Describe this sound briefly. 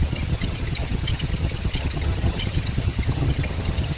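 Wind buffeting the microphone of a fixed camera, a fluttering low rumble, with faint scattered ticks above it.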